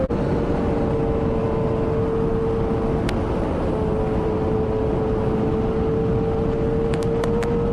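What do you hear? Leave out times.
Kawasaki ZX-10R's inline-four engine held at high revs near top speed: a steady, high engine note over heavy wind rush.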